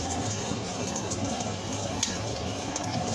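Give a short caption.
Hot oil sizzling steadily in a stainless steel frying pan on a gas burner, left over from browning smoked pork loin slices.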